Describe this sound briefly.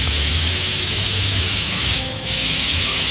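Steady hiss of factory floor background noise with a low hum underneath, dipping briefly a few times.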